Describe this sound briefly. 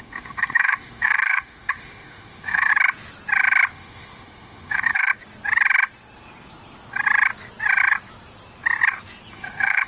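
Wild turkey calling.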